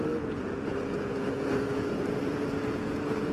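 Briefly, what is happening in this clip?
Motorcycle engine running at a steady cruise, heard from the rider's seat with wind rushing past.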